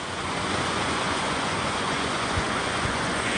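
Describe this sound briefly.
A steady rushing of water.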